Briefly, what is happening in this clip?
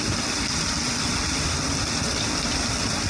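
Garden hose spray nozzle spraying water onto a black gas grill, a steady hiss of water splashing off the metal lid and control panel.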